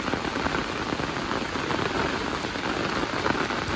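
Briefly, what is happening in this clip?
Steady rain falling, an even hiss dotted with many sharp ticks of close drops striking surfaces.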